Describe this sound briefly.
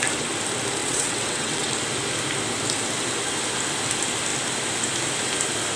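Masala-coated peanuts deep-frying in hot oil in a non-stick pan: a steady sizzling hiss with a few sharp pops scattered through it as more pieces are dropped in.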